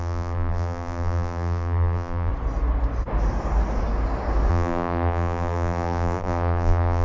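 Wind buffeting the microphone with a low rumble, while an aerosol spray-paint can hisses in short bursts with brief pauses between.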